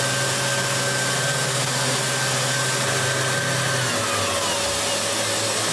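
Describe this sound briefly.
Festool electric disc sander with 4000-grit abrasive polishing end-grain wood samples pressed against the spinning disc.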